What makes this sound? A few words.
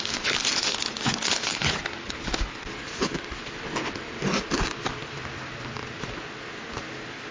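plastic bag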